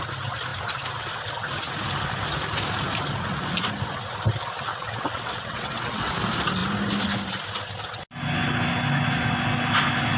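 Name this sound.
gas torch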